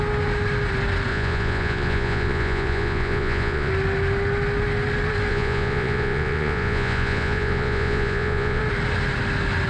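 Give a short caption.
2012 Kawasaki ZX-6R's inline-four engine breathing through an M4 Tech 1 aftermarket exhaust, running at a steady cruise with its pitch drifting slowly up and down. Heavy wind rush over the microphone runs underneath.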